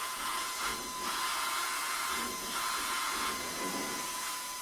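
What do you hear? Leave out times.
Shark IONFlex cordless stick vacuum running with a steady high whine, sucking air through the narrow Lint Lizard hose pushed down a dryer's lint-trap slot. The rush of air swells and fades several times as the hose is worked in and out, against a resistance that the owner later blames for the vacuum overheating.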